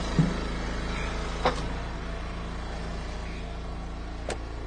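Eastonmade Ultra hydraulic log splitter's small gas engine running steadily. Over it come a dull thud about half a second in and two sharp knocks of hickory pieces, near two seconds and four and a half seconds in.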